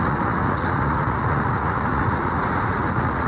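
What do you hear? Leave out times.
Steady outdoor ambience: an unbroken high-pitched insect chorus over a low, even background rumble.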